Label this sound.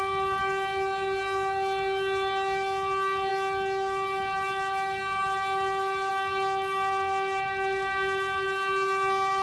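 train horn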